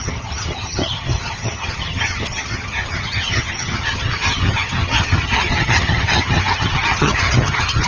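A pack of leashed dogs and their walkers approaching on an asphalt path: shoe and paw steps with small clicks and dog sounds, growing louder as they near and pass.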